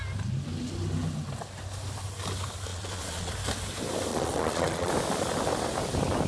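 Offshore powerboat running at speed, a steady low engine drone, with the rush of its hull and spray wake growing louder over the last few seconds as it passes close by.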